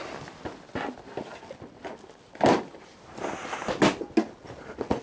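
Camping gear being handled and packed: a brief rustle, then sharp clicks and knocks, the loudest about two and a half seconds in and another about a second and a half later.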